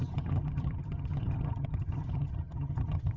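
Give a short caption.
Jeep Wrangler driving over a rough dirt trail: a continuous low rumble of engine and tyres, with constant irregular rattling and jolting.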